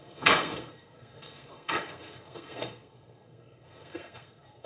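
A wetsuit being handled and shaken out: several short rustling swishes of fabric, the loudest about half a second in.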